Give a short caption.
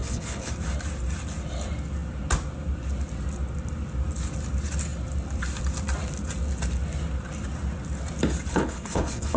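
A knife sawing and cutting through a rack of barbecued ribs on a wooden cutting board: repeated rubbing strokes of the blade.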